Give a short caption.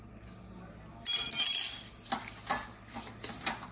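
Metal spoon clinking and tapping against a glass bowl and a metal roasting pan and rack as marinade is spooned over a leg of lamb. The clinks come irregularly.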